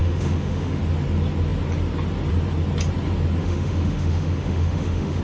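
A steady low hum with a few faint, brief clicks over it.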